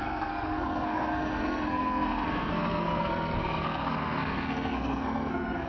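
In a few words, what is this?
model aircraft engine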